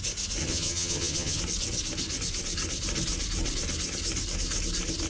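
Light-grade sandpaper rubbed by hand against a metal motorcycle wheel-bearing spacer tube: a steady, rapid back-and-forth scraping that sands the scratches out of its scuffed side.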